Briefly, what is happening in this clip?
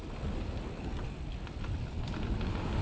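Mountain bike rolling fast over a wooden plank boardwalk.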